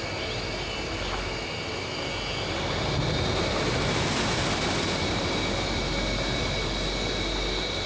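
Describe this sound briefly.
Ambient sea soundscape.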